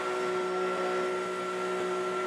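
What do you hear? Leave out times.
BMW E30 doing a burnout.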